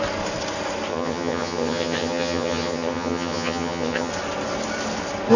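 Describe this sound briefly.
Water hissing steadily from a garden-hose spray nozzle onto an engine, with scattered small clicks and clinks of metal.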